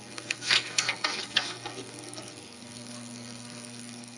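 Small metallic clicks and scrapes of a coax plug's threaded collar being screwed onto a linear amplifier's rear-panel RF input jack. They stop about two and a half seconds in, and a faint steady hum follows.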